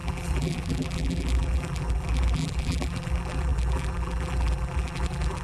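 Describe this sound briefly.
Pressure-washer wand spraying a dump trailer's wheels, a steady hiss of water over a constant low machine drone.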